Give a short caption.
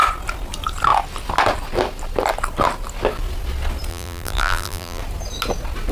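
Close-miked ASMR eating: sharp, irregular bites and crunches into a dry, crumbly white bar, with chewing in between.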